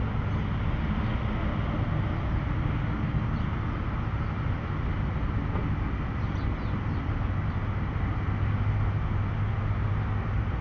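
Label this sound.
road traffic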